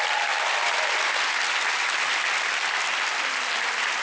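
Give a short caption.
Theatre audience applauding.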